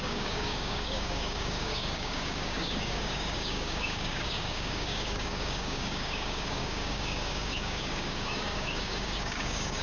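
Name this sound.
birds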